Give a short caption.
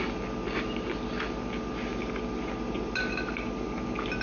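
Metal spoon scraping and clinking on a glazed ceramic plate, chasing the last crumbs of corned beef hash, with the plate ringing briefly at a few of the clinks.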